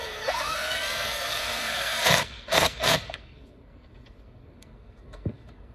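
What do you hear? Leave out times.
Cordless drill/driver running in short runs to drive the screws that hold the recoil starter housing on a Stihl FS 240 trimmer.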